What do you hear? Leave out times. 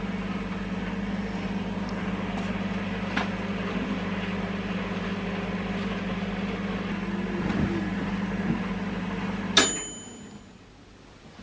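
Small microwave oven with a dial timer being set going: a few clicks of the door and dial.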